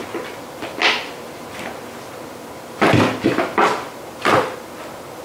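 A small cardboard carton scuffing and rustling against a smooth floor as a cat pushes its head inside and shoves it along: a handful of short scrapes and bumps, the loudest cluster a little past the middle.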